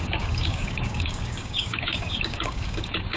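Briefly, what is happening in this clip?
Thin stream of water from a garden birdbath fountain's spout trickling and splashing into the stone basin, with irregular drips.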